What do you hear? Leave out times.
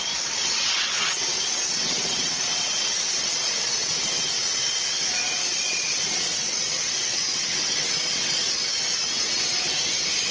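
Freight cars of a long BNSF manifest train rolling past on a curve: a steady, high hiss and grind of steel wheels on rail. Thin squeals from the wheels come and go over it.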